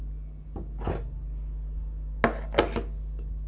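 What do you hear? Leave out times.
Soft rustle of mizuna greens being pressed onto a mound of shredded cabbage.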